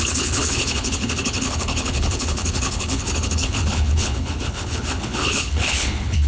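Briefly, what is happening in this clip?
White charcoal pencil scratching on black drawing paper in quick, continuous shading strokes.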